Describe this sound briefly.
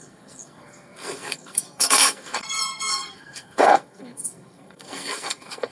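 Steel measuring tools (a tape measure, a try square and a steel ruler) handled and set down on a pine board: scattered clicks and clacks.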